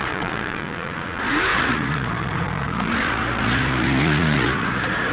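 Motocross motorcycle engine revving, its pitch rising and falling several times as the rider works the throttle through the track.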